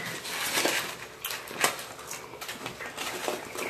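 A few soft clicks and light rustles of plates and food being handled at a table, the sharpest about a second and a half to two seconds in.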